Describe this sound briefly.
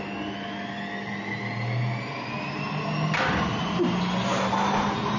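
Beko front-loading washing machine's drum motor speeding up, a whine that climbs steadily in pitch throughout.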